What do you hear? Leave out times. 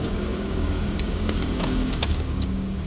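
Scattered sharp clicks and rattles of dry cat kibble being knocked about as a toy chick is moved on a plastic tray, over a steady low hum.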